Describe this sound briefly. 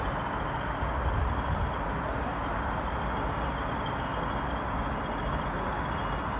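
Steady distant engine rumble with a faint high whistle over it.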